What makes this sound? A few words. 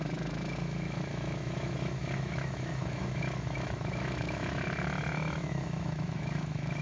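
ATV engine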